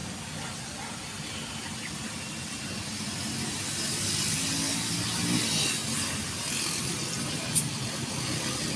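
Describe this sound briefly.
Steady low rumble of a motor vehicle engine running nearby, with a few faint, brief scrapes.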